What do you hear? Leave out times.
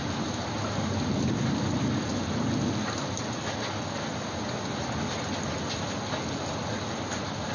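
Steady rain falling.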